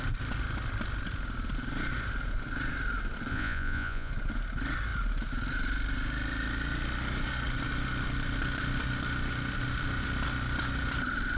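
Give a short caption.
KTM enduro dirt bike's engine running steadily as the bike is ridden, heard close up from a camera on the rider.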